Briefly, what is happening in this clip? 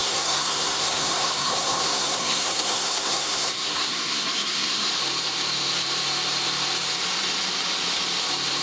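Belt grinder running, with a hardened steel knife blade held against the abrasive belt for finish grinding.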